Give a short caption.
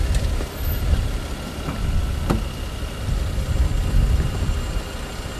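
Low, uneven rumble of street and car noise around a taxi stopped at the kerb.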